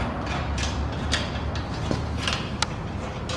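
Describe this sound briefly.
Scattered small metallic clicks and taps, irregularly spaced, from steel rail parts and T-nuts being handled and lined up, over a low steady hum.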